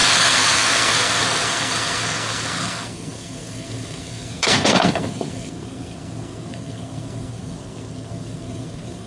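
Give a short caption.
Bacon strips sizzling in a nonstick frying pan, with chopsticks tapping and pushing them about.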